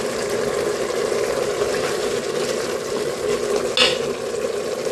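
Tripe and soffritto sizzling in white wine in a Moulinex Cookeo's pot on high heat, stirred with a wooden spoon. One sharp knock about four seconds in, the spoon against the pot.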